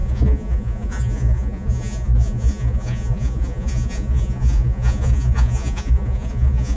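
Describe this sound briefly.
Pen writing on a paper label on a glass mason jar: faint, scattered scratches and small ticks over a steady low hum.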